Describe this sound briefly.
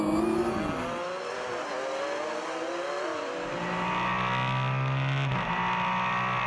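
Touring race car engine running hard, its pitch rising and falling with revs and gear changes.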